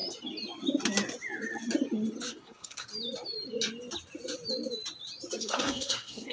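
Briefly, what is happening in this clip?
Andhra pigeons cooing, low burbling coos repeating over and over, with a few sharp clicks and wing flutters. Several short high chirps come from smaller birds.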